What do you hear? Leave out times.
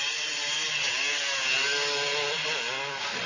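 2007 KTM 250 EXC two-stroke dirt bike engine revving hard under way, its pitch climbing and dropping back again and again through the gears.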